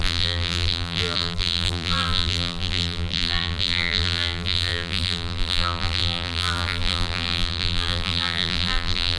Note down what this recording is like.
in the Park, Many old people gathered, Do aerobics, Beat the foot